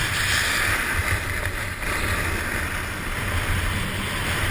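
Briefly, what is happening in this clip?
Ski or board edges scraping and hissing over groomed snow, with wind rumbling on the microphone; the scraping swells and fades with each turn.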